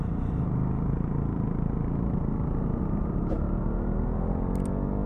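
Motorcycle engine running under way, its note rising steadily through the second half as the bike accelerates.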